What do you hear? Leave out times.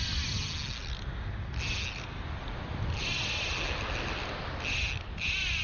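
Fly reel's ratchet buzzing in a string of short bursts.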